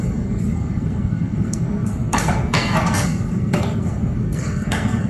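Steady low hum of shipboard machinery, with a few soft, brief clicks and rustles as a hand picks through small metal fishing hooks on a wooden table.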